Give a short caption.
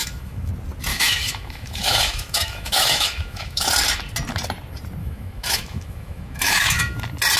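A metal shovel digging into stony ground: repeated scraping strokes, with the blade clinking and briefly ringing as it strikes stones.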